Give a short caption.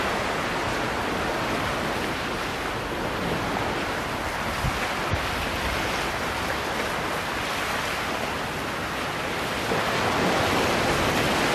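Sea waves washing against a rocky shore.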